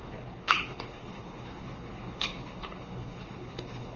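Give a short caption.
Close-miked mukbang chewing.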